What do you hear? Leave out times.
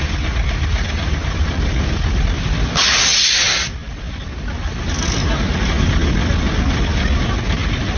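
A steady low rumble under men's voices calling out on the shore.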